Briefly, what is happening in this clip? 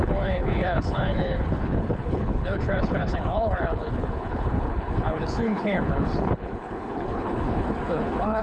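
Wind buffeting the microphone while riding an e-bike: a loud, steady rumble.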